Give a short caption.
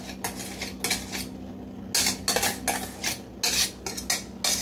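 A metal utensil clicking and scraping against a stainless steel mixing bowl in quick, irregular taps as thick pudding is scraped out of it, with a faint low steady hum underneath.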